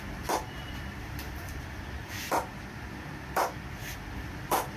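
Leather cricket ball bounced off the face of an SF Incredible English willow cricket bat: four sharp knocks about a second apart, with irregular spacing. This is a ping test, used to judge how the willow responds.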